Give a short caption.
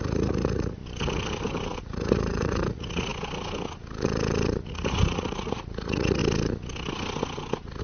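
A domestic cat purring steadily.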